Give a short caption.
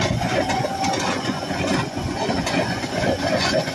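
Power Wheels ride-on toy car's electric motors and gearbox whining steadily under load while towing a trailer, with frequent clicks and rattles from the wheels and trailer on the tarmac.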